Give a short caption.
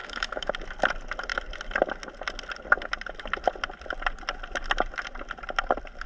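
Underwater crackle of snapping shrimp: dense, irregular sharp clicks heard through an action camera's waterproof housing.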